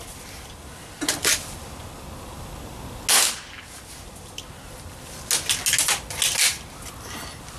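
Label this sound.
air rifle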